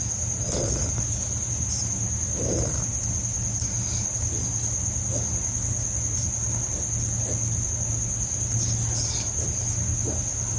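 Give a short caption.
A faint, steady, high-pitched insect trill, with soft scratches of a pen drawing lines on paper now and then.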